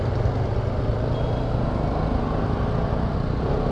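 Motorcycle engine running steadily at low speed, with street traffic around it.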